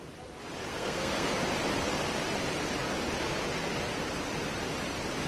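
Strong cyclone wind rushing through trees and palm fronds, a steady noise that grows louder about half a second in.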